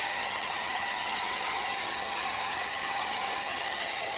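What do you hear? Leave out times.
Hand-held hair dryer blowing steadily over a watercolour painting to dry the paper: a continuous rush of air with a faint high whine.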